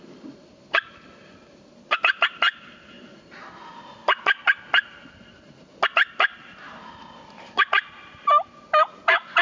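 Wild turkey gobbler gobbling repeatedly, about six loud rattling bursts each a few notes long and a second or two apart. The last burst, near the end, is lower and rounder in pitch.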